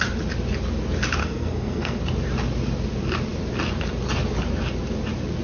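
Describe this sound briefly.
Dry honey graham cereal pieces crunching as they are bitten and chewed.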